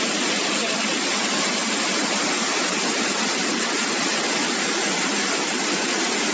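Waterfall cascading over rock ledges: a steady rush of falling white water.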